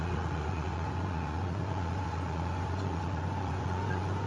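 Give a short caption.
Massey Ferguson tractor's diesel engine running steadily, heard from inside the cab as the tractor pulls a disc harrow.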